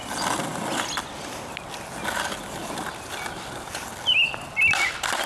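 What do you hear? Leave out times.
Skateboard wheels rolling on asphalt, with sharp clacks of the board.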